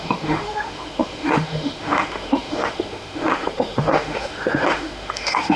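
Close-up crunching and chewing of matcha-dusted shaved ice in the mouth: a run of sharp, irregular crunches, several a second. Toward the end a metal spoon scrapes and clinks against ice in a glass bowl.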